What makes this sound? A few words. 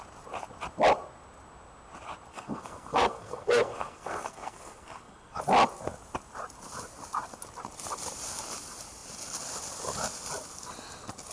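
dog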